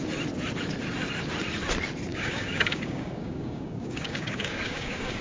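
Fishing reel being cranked with a mechanical clicking and ratcheting, reeling up a hooked fish, a black rockfish.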